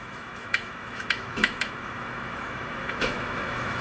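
Light clicks and taps of clear plastic dust-boot brackets being handled and fitted by hand onto a CNC router mount, about six small clicks, most in the first two seconds, over a steady faint hiss.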